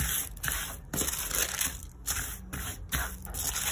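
A crinkled sheet of wax paper rustling and crackling as hands smooth it flat and lift it, in uneven spells with short pauses.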